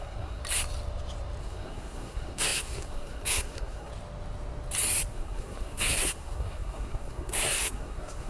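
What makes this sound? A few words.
spray paint can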